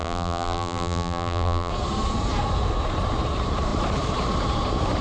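Electric dirt bike under way: a steady whine from the electric motor, its pitch wavering slightly with speed, over a heavy low rumble of wind buffeting the microphone.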